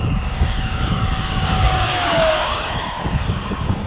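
The 70mm electric ducted fan of a Freewing F-35 Lightning II model jet whines as the jet makes a flyby. Its rush swells and its pitch drops as it passes, about two and a half seconds in.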